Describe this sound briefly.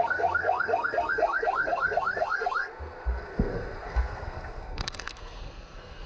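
Underwater hockey referee's underwater siren, heard through the water.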